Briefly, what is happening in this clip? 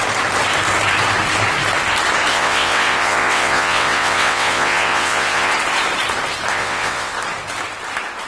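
Audience applauding steadily.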